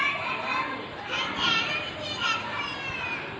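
Several children's voices talking and calling out over one another, high-pitched and overlapping.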